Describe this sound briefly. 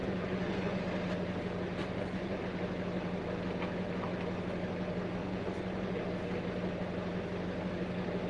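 Hand tools on steel under a John Deere 650H dozer: a few scattered metallic clinks of a wrench on a bolt.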